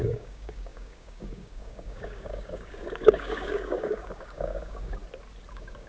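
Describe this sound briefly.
Muffled underwater noise picked up by a submerged camera: a low rumble and gurgling water, with irregular knocks and bumps against the housing.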